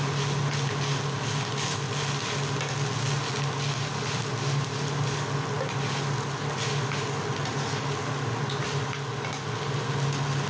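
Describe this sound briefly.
Sticky rice stir-fry sizzling in a nonstick wok as a spatula stirs and scrapes through it, with many small scrapes and clicks, over a steady low hum.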